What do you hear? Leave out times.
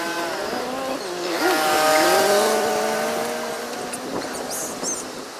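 A motor vehicle's engine passing by.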